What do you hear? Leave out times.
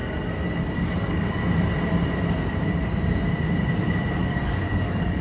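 Long Island Rail Road electric commuter train running in the station below.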